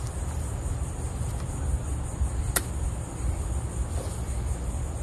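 A steady, high-pitched chorus of insects trilling, over a low rumble, with a single sharp click just under three seconds in.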